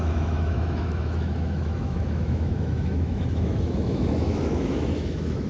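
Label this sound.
tractor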